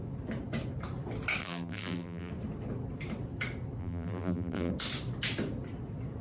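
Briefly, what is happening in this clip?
3D-printed plastic cracking and snapping as a blade is worked and twisted into the seam between a print and its raft, the raft separating from the print.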